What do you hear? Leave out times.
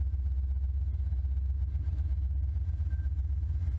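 Approaching diesel freight train led by a GE C40-9W locomotive, heard over a steady low rumble.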